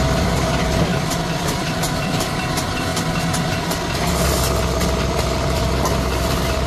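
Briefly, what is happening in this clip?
Wood lathe running steadily, spinning a turned charpai leg while lac colour sticks are pressed against it.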